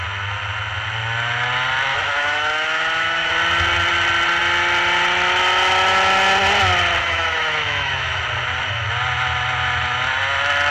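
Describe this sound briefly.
Rotax Mini Max single-cylinder two-stroke kart engine running at speed, its pitch climbing and falling with the throttle through corners and straights.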